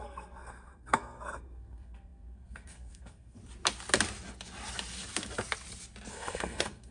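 Disposable aluminium foil baking pan being handled and moved across the stovetop, its thin metal crinkling and scraping with sharp clicks; the densest crinkling runs from about three and a half to six and a half seconds in.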